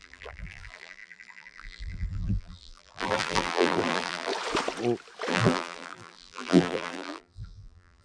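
Water splashing as a hooked Australian lungfish thrashes in the shallow water at the creek's edge, with several loud splashes about three and a half to seven and a half seconds in.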